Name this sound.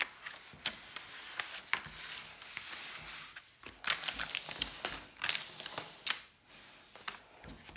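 plastic film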